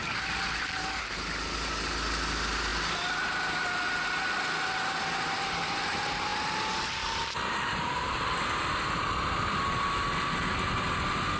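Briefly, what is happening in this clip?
Honda GX270 four-stroke kart engine running at race pace, its note rising and falling as the kart accelerates and slows for corners, over a steady hiss of wind and spray from the wet track.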